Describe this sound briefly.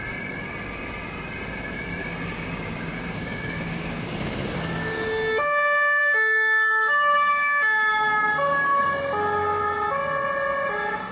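German two-tone emergency-vehicle sirens (Martinshorn) on vehicles driving past one after another.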